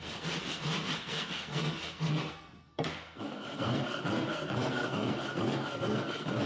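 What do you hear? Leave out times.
Japanese pull saw cutting through a thick wooden board by hand in quick, rhythmic strokes, with a few short pauses.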